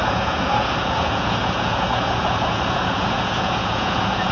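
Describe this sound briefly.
Utility bucket truck's engine idling steadily.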